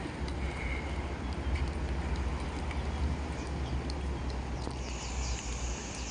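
Wind buffeting the microphone, a heavy fluttering rumble over outdoor waterside noise. From about four and a half seconds in, a high, rapidly repeated chirping joins it.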